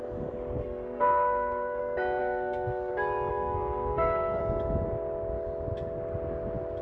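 Tower bells chiming a slow tune. Notes are struck about a second apart in a group of four, then there is a pause of about three seconds before the next group starts, and each note rings on under the next.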